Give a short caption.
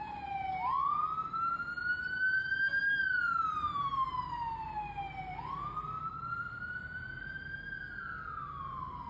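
Fire engine siren on a slow wail.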